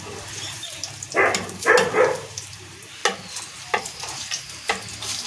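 Torrejas sizzling in oil in a frying pan, hot enough that they are starting to scorch, with a metal spoon clicking and scraping against the pan several times as the pieces are turned.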